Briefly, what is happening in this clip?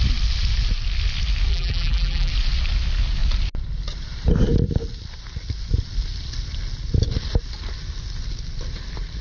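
Mantis shrimp deep-frying in hot oil, a steady, dense sizzle.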